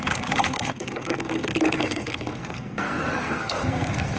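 Stainless steel bowls clinking and scraping while thick blended batter is poured from one into another, with a quick run of sharp clicks in the first second and lighter clicks after.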